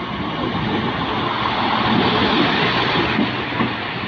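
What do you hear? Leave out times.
Class 170 Turbostar diesel multiple unit arriving and passing close by at low speed: a steady engine hum under wheels clicking over rail joints.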